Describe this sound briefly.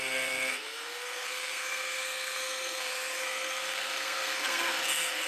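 Small corded angle grinder with a cutting disc whining steadily as it cuts a socket hole through the steel side panel of a 1982 VW T25 van.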